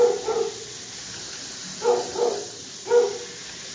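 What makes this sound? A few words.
dog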